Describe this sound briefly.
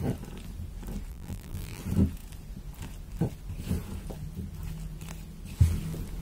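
Spatula stirring flour and water into a shaggy bread dough in a glass bowl: soft scraping and squelching with irregular dull knocks against the bowl.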